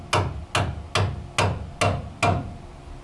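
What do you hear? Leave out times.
Hammer tapping a bolt into the rear trailing-arm mount of a 1967 Porsche 911.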